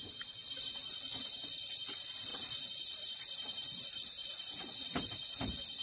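Steady high-pitched insect chorus, with a higher layer coming in louder just under a second in, and two soft knocks about five seconds in.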